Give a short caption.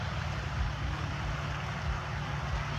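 Steady outdoor water-park ambience: a continuous low rumble and hiss, with a few faint, thin high tones that rise and fall now and then.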